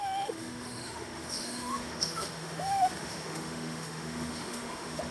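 Hound dog whimpering softly a few times, in short sliding whines.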